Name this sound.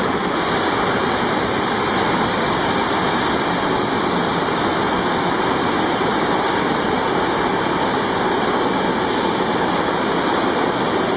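freight train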